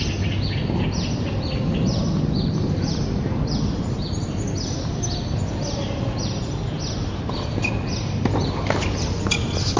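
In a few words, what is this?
chirping animal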